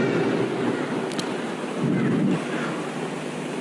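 A pause in a speech over a PA system: the last word's echo dies away in a large hall, leaving low room tone with a faint, brief murmur about two seconds in.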